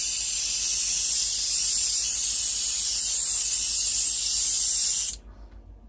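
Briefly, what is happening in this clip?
Airbrush spraying over wet alcohol ink.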